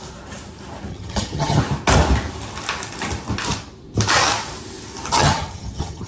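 Cardboard boxes being handled: the long inner box scraping and sliding against the outer shipping box, then its flaps being pulled open. There are three louder knocks about two, four and five and a half seconds in, with rustling and scraping between them.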